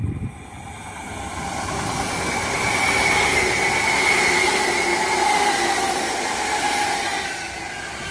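ICE 4 high-speed electric train passing close by at speed: a rushing noise of wheels and air that swells from about half a second in and stays loud, with a steady whine that slowly falls in pitch as the cars go by.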